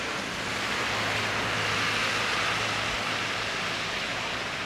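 Steady hiss of rain falling on a wet street, with a low steady hum joining about a second in.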